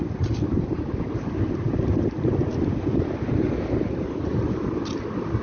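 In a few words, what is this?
wind noise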